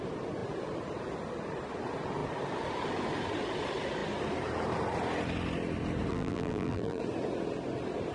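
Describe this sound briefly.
Street traffic noise heard while riding along a road: a steady rush of motorcycle and car engines and tyres.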